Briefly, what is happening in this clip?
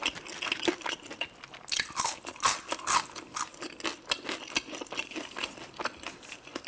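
Close-miked crunching and chewing of a crispy fried Popeyes spicy chicken tender: crackly crunches as the breading is bitten and chewed, with louder bursts of crunching now and then.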